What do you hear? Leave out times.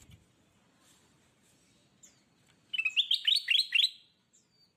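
Ruby-throated bulbul (kutilang emas) singing three short, loud phrases of quick rising whistled notes.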